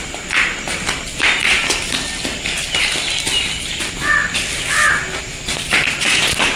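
Scattered footsteps and scuffs on stone paving, with two short bird calls about halfway through and a few faint chirps.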